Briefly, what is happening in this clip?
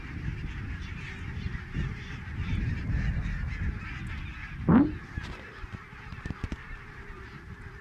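A large flock of geese honking all together, a dense, steady chatter of many calls, with a low rumble underneath.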